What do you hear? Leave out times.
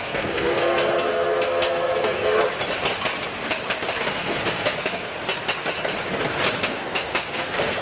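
Steam train under way: steady rumble and clatter of wheels over the rail joints.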